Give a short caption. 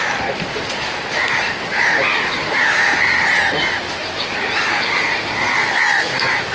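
Crows cawing repeatedly, a run of short calls one after another.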